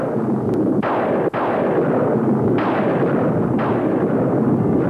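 Thunder claps over a continuous rumble, with a fresh crack about a second in, another near three seconds and a fourth about a second later, each fading away.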